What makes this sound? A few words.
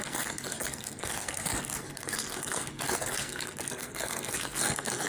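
chewing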